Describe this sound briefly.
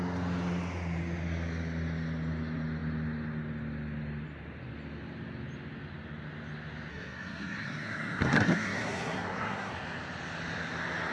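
Motor vehicle noise.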